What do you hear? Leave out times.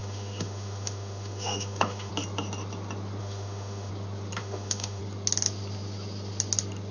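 Light metallic clicks and clinks as an aluminium piston is handled and set against the anvils of a bench micrometer, coming in small scattered clusters over a steady low hum.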